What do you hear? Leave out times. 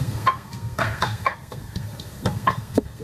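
Wooden pestle pounding and grinding in a clay mortar.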